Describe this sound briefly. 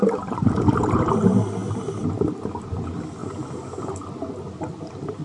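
Scuba diver breathing through a regulator underwater.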